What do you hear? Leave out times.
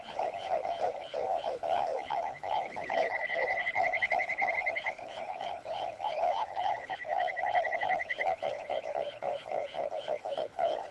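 Frog chorus: a dense, steady pulsing sound.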